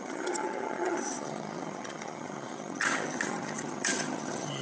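Three sharp clicks from small items being handled on a tabletop, the loudest about three seconds in and two lighter ones after it, over steady room hiss.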